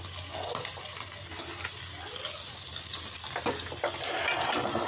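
Pieces of goat meat sizzling in a metal pan on the stove, a steady frying hiss with scattered clicks and light knocks.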